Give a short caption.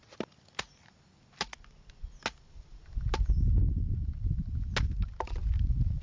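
Axe chopping a heavily worm-eaten log.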